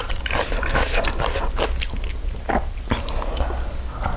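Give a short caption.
Close-miked eating.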